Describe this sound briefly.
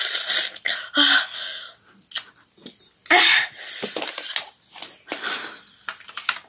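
A boy gasping and wheezing through his mouth in irregular bursts, reacting to the burn of an extremely spicy chicken wing.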